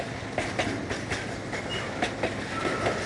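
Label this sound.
freight train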